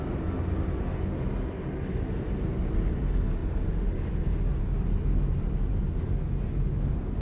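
Steady low drone of a four-engine turboprop plane in flight, with a thin high whine held over it.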